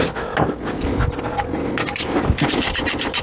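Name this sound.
ratchet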